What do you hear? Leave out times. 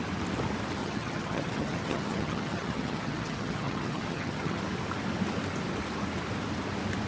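A small forest stream trickling and splashing steadily, with faint scattered ticks on top.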